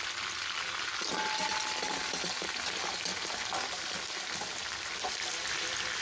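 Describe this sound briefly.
Chopped garlic and spring onions sizzling in hot oil in a metal wok. A metal spatula stirs them, scraping and clinking against the pan, and some strikes ring briefly.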